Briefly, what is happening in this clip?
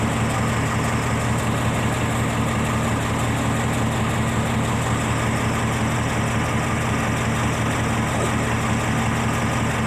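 Heavy diesel engines of an excavator and a dump truck running steadily, an even low drone with no breaks.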